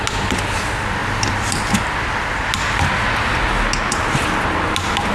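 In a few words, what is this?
wrench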